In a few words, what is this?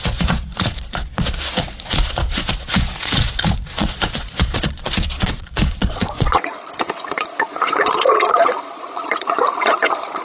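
zebra chewing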